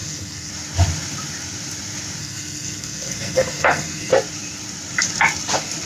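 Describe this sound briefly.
Paratha frying with ghee on a nonstick tawa, a steady soft sizzle under scattered clinks and knocks of metal kitchen utensils and pans.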